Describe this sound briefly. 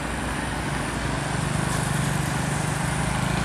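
Old Mitsubishi Fuso truck's diesel engine running loud as it drives past, its pitch rising as it pulls away.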